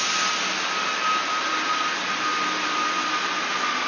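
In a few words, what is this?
CNC router spindle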